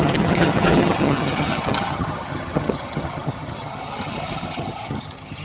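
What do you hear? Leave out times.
Skateboard wheels rumbling over coarse asphalt at speed, with wind buffeting the microphone; the rough noise swells and fades several times.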